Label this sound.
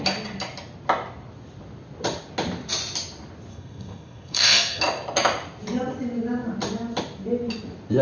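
wrench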